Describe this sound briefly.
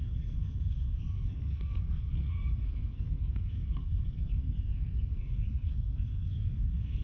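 Birds singing in the surrounding woods.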